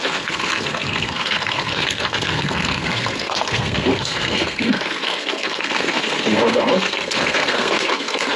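Vinegar pouring in a steady stream from plastic bottles into a bucket of liquid, with a few sharp clicks along the way.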